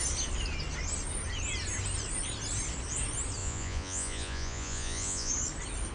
Thamesmead, UK - Birds of Southmere Park Way
Recorded with a stereo pair of DPA 4060s and a Marantz PMD661.